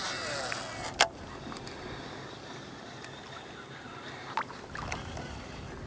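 Small waves lapping against the plastic hull of a sit-on-top fishing kayak, with a sharp click about a second in and a fainter one later.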